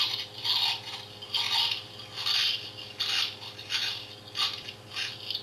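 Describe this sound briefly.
Talking Stimpy plush toy playing rasping fart noises through its small speaker.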